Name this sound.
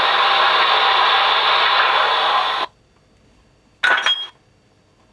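model locomotive sound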